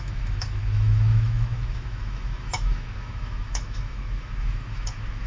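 A fork clicking lightly against a white serving bowl, five or six separate sharp clicks, as sliced red pepper strips are pushed off it onto a platter of pasta.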